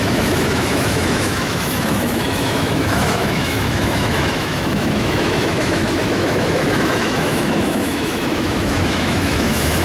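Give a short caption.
Double-stack intermodal freight train rolling past, the steady noise of its cars' wheels running on the rails.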